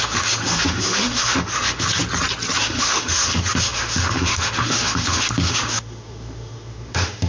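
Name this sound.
whisk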